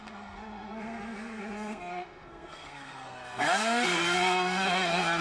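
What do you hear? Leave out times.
Motocross bike engines at full throttle.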